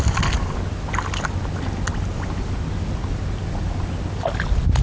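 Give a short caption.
Hands and bare feet sloshing and splashing in shallow muddy water, with scattered short, sharp splashes, over a steady low rumble.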